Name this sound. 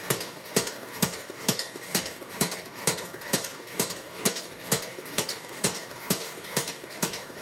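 punch press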